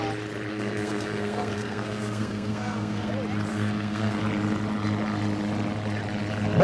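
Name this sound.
boat engine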